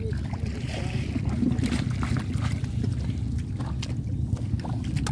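Small splashes and clicks from a fine-mesh net full of small fish being dragged through shallow muddy water, over a steady low rumble.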